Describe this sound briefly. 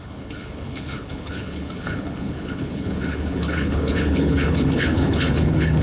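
Hand ratchet clicking in a rapid, even run as it turns a tap into a pre-drilled hole in a cast-iron Ford flathead block, cutting threads for a Lock-N-Stitch crack-repair pin.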